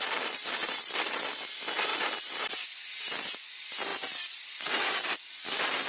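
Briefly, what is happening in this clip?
Angle grinder with an abrasive disc grinding the steel of an old lawnmower blade.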